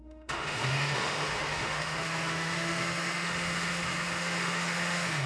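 Countertop blender motor switching on about half a second in and running at speed, blending habanero pepper and carrot sauce, then winding down with a falling hum just before the end.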